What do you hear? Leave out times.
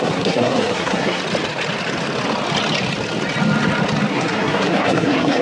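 Republic P-47 Thunderbolt's Pratt & Whitney R-2800 radial engine running at low power as the fighter taxis, its level swelling and dipping, with wind buffeting the microphone.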